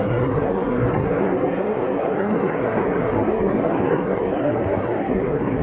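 Formation of Pilatus PC-7 turboprop trainers flying past, their engines and propellers making a steady drone.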